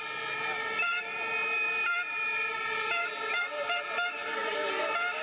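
Protest crowd blowing whistles and horns: several shrill tones held steadily at once, with faint crowd noise beneath.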